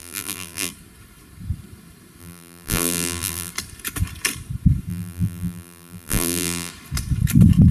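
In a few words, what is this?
air rifle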